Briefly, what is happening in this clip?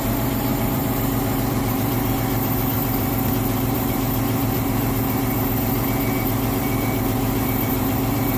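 John Deere 1270G harvester's diesel engine running steadily, heard from inside the cab.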